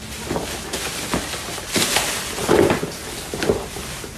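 Black plastic packaging crinkling and rustling as it is handled and pulled open, in irregular bursts, loudest about two and a half seconds in.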